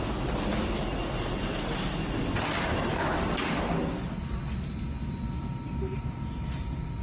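Steady mechanical rumble of airport ground noise in a jet bridge, with two short loud rushes of noise about two and a half seconds in. Then it turns into the quieter, steady hum of an Airbus A320's cabin, with a faint steady tone running through it.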